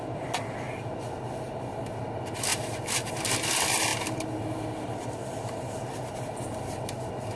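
Steady low hum of a running car heard inside its cabin. A sharp click comes just under half a second in, and a short rustle of handling comes around three and a half seconds in.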